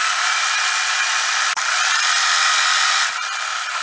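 Electric sewing machine running steadily, sewing a straight stitch along a knit skirt's side seam, with a brief break a little before halfway.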